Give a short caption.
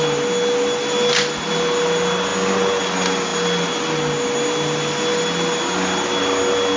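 Upright bagless vacuum cleaner running on carpet, a steady whine whose lower tone wavers as it is pushed back and forth.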